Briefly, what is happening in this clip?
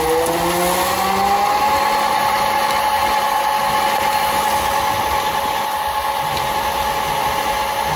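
A 1998 Broksonic TV/VCR combo rewinding a VHS tape.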